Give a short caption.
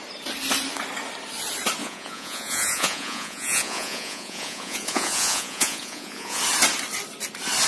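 A metal hand blade scraping against a concrete path and slicing weeds along its edge, with stiff brooms sweeping: many sharp scrapes and clicks that grow into denser, hissy scraping.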